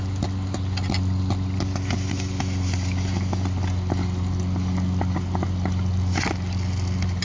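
A steady low motor hum, with scattered light clicks and one louder knock about six and a half seconds in, as metal tongs grip and lift a steel ingot mold.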